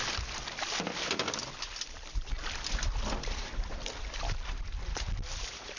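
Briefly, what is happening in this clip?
Water splashing and churning as a big skate thrashes at the surface beside the boat, in repeated short splashes over a steady low rumble.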